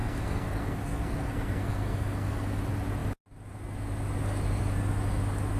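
Steady background noise of the recording, a low hum with hiss over it, which cuts out to silence for an instant about three seconds in and fades back up.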